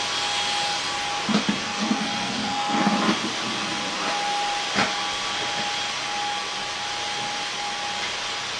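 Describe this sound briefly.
A few sharp clicks and knocks as an attachment is fitted to the wand of a Samsung Jet 90 cordless stick vacuum.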